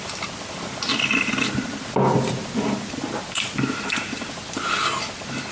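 A person sipping and swallowing beer, followed by soft wet mouth sounds as he tastes it. One sharper knock comes about two seconds in.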